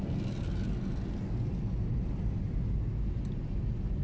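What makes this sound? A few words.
car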